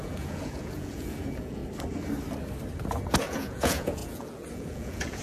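A few sharp knocks and clanks of a wooden side board and metal fittings being handled on a curtainsider trailer, the loudest two close together about three seconds in, over a steady low rumble.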